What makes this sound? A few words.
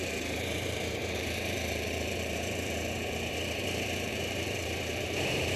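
snowmobile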